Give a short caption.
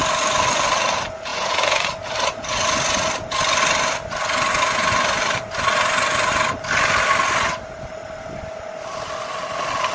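Turning tool cutting a spinning wooden workpiece on an electric wood lathe.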